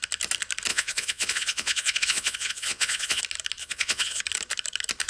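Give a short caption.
Typing on a DZ60 60% mechanical keyboard with Cherry MX Brown switches and Zeal stabilizers in an acrylic case.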